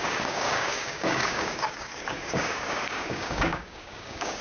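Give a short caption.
Rustling and crinkling of packaging, with irregular scrapes and a few knocks, as an oversized zero gravity chair is pulled from its box and unwrapped.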